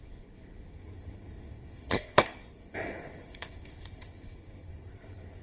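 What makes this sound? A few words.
air rifle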